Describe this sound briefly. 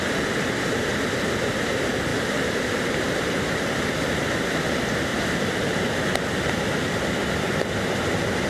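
Waterfall in full flood, a steady, dense rush of floodwater pouring over rocks.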